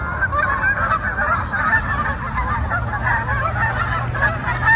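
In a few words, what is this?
goose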